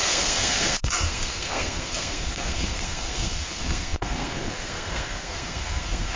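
Urad dal vadais deep-frying in hot oil in a kadai: a steady sizzle of bubbling oil, with a few short clicks.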